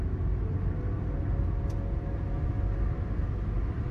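Inside a moving car's cabin at highway speed: a steady low rumble of tyres on the road and engine noise.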